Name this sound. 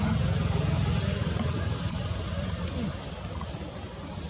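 vehicle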